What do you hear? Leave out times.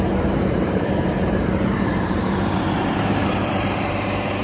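Fiatallis FA 200 tractor's diesel engine running steadily under load while pulling a disc harrow through stubble.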